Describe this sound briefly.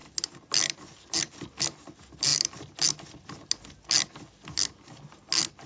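Small ratchet wrench clicking in short runs as the carburettor's mounting bolts are tightened onto the intake manifold.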